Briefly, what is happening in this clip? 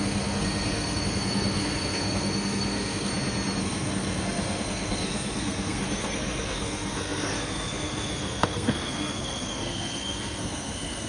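Beko WMB71231B washing machine on its third intermediate spin: the motor and drum run at speed with a steady high whine over a pulsing low rumble.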